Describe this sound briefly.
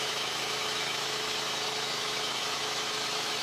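Woodland Mills HM126 bandsaw mill running, its gas engine and band blade working steadily as the head is pushed along the log through a cut.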